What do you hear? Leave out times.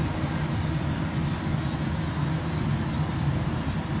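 A pen full of ring-necked pheasant chicks peeping: many high, short, falling peeps overlap in a constant chorus. A steady low hum runs beneath.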